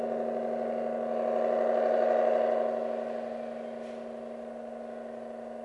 kasinsky CAVALI3 improvvisazione per chitarra elettrica, voce di bimbo, cane, moto